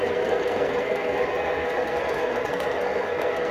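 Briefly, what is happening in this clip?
O scale model grain train running past: a steady rolling hum of wheels on track with a motor whine.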